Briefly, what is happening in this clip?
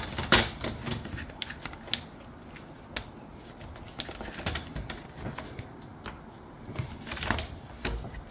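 Plastic display bezel of an HP ProBook 640 G2 laptop being pried loose with a pry tool: irregular clicks and snaps of the plastic as it comes away, a few of them sharper.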